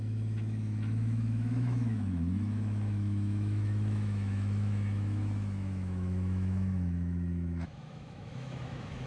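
Jeep Wrangler JK Rubicon's V6 engine pulling steadily as it crawls up a dirt trail, its pitch dipping briefly and recovering about two seconds in. Near the end the sound switches suddenly to the rougher rumble of a vehicle on the move, heard from inside.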